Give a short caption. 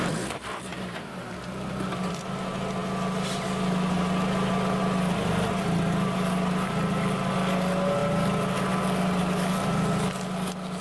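Car engine idling steadily close by, with a few brief crackling handling sounds over it.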